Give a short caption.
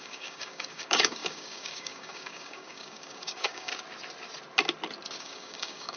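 Dishwashing: plastic food containers and dishes handled and scrubbed with a sponge in a stainless steel sink, with scattered clicks and knocks of plastic on plastic and steel.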